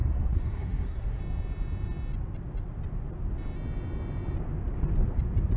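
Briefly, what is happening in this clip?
Steady wind buffeting the camera microphone in flight under a paraglider, a low rumbling rush of air.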